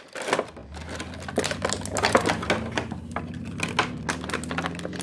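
Clear plastic blister packaging crinkling and clicking in quick irregular snaps as fingers pry a Bakugan ball out of its moulded plastic socket.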